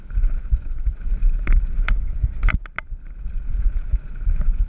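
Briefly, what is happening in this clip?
Mountain bike descending a dirt forest singletrack at speed: steady rumble of tyres and wind buffeting the bike-mounted camera's microphone.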